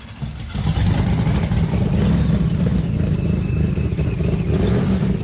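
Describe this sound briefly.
Drag car's race engine running loud and steady.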